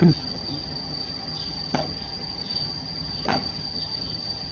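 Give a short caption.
A steady high-pitched insect drone.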